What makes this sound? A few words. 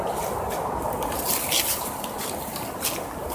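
ambience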